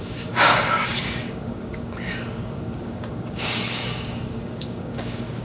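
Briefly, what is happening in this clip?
A person breathing out hard.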